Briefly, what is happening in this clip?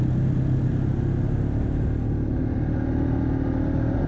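ATV engine running at low speed while riding along a dirt trail, steady, with its pitch rising and falling a little a few times as the throttle changes.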